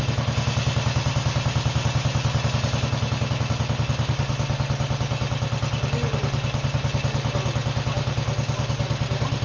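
1965 Velocette MSS's single-cylinder four-stroke engine idling with an even, rapid beat. It cuts off suddenly near the end.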